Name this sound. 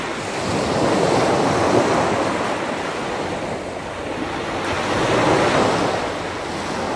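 ocean waves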